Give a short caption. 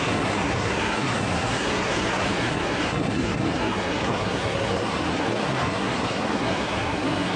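Heavy surf breaking on black volcanic rocks and a beach, a steady wash of waves, with wind buffeting the microphone.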